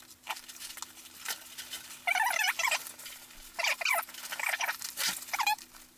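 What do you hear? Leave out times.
Nylon webbing and a plastic G-hook on a plate carrier's cummerbund squeaking as they are forced apart by hand.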